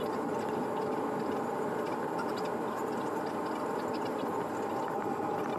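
Airliner cabin noise on the runway during the landing roll: a steady rush of engine and air noise under a faint hum, with small rattles and clicks from the cabin fittings.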